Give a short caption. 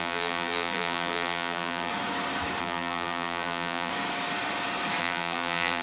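Electric podiatry nail drill running steadily with a thin whine while its burr grinds down a toenail thickened by fungal infection.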